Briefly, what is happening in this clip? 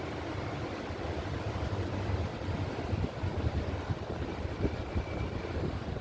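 Steady low rumbling background noise.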